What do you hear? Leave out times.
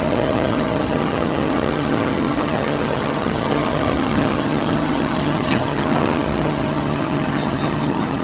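Diesel engines of heavy earthmoving machinery running under work.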